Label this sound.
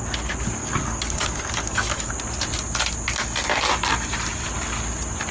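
luffa gourd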